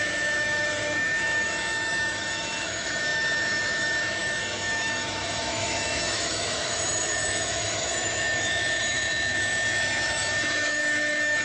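CNC router cutting wood panels clamped on its vacuum table, with its 250 m³ vacuum pump running: a steady machine noise with a high whine throughout, swelling louder briefly about ten and a half seconds in.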